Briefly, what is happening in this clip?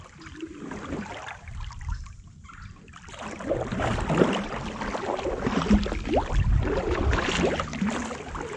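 Canoe paddles dipping and pulling through calm creek water, with repeated splashing strokes and dripping.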